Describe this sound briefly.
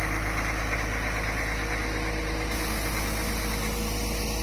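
Caterpillar 14G motor grader's diesel engine idling steadily.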